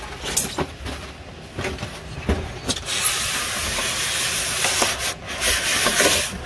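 White polystyrene foam packaging rubbing and sliding against a cardboard box as it is worked out: a few short scuffs and taps, then a long, steady rubbing hiss from about three seconds in until near the end.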